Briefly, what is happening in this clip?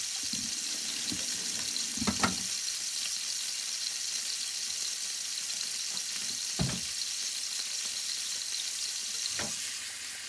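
A steady hiss.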